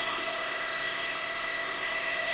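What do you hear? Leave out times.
Power wood planer running, its cutterhead shaving boards as they feed through: a steady high machine whine under a continuous rushing, hissing cut, with a few abrupt breaks and changes in the noise.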